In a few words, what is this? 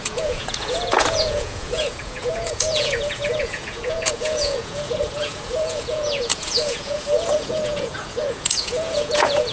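snips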